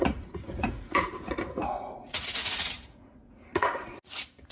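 Spatula scraping and knocking against a stainless steel saucepan as mashed potato is scooped out onto a foil-lined baking sheet. There are several sharp knocks and a brief harsh scrape a little past two seconds in.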